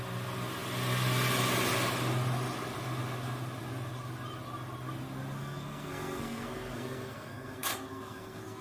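A motor vehicle engine running close by, swelling to its loudest about two seconds in and then slowly fading. A single sharp click comes near the end.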